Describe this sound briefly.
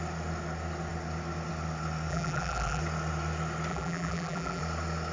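Heavy excavator diesel engines running steadily while the machines work.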